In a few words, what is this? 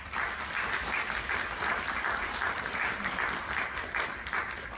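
applause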